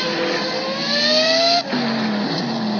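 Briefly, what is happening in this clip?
Racing car engine revving.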